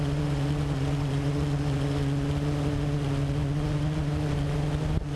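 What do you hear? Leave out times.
Blade 350 QX quadcopter's four brushless motors and propellers, heard close up from the GoPro mounted on it: a steady droning hum in flight.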